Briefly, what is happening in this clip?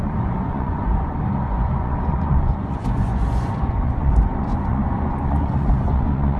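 Road and engine noise heard inside a moving car's cabin, a steady low rumble with tyre hiss.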